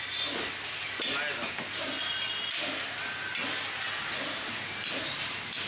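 A meat cleaver knocking on a wooden chopping block as beef is cut, with occasional sharp knocks, under background voices.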